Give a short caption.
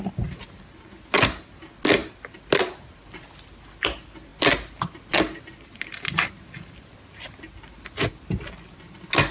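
Glossy purple slime with small beads mixed in, being poked, pressed and folded by hand in a plastic tub.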